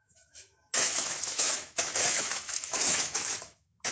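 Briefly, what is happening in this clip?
Plastic packets of rice and pasta crinkling and rustling as they are handled and packed into plastic storage baskets, with occasional knocks of packets and baskets against the shelf.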